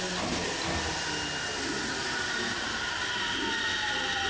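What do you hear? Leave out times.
JR Central 313 series electric train running on the rails.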